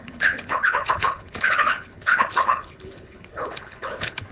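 A string of short animal calls at irregular intervals, one to three a second, with a pause about three seconds in.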